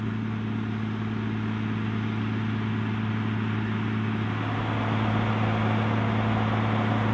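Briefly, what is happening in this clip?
John Deere 3650 tractor's six-cylinder diesel engine working hard under the load of a plough, a steady drone that grows louder as the tractor approaches.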